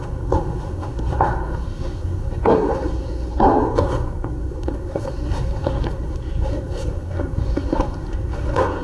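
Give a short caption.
Scattered clinks and knocks of tools and bike parts being handled during a mountain bike build, about a dozen at irregular intervals.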